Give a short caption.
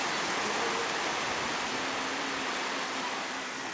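Sea waves washing onto a beach.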